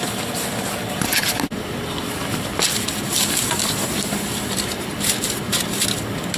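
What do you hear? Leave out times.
Hand sanding along a motorhome's faded painted side stripe: a hiss of abrasive rubbing in long strokes with brief pauses.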